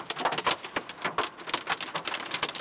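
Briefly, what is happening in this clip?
Hail and heavy rain pelting the roof and windows of a car, heard from inside the cabin: a loud, dense clatter of countless hits. Later on the hits come more separately and sharply.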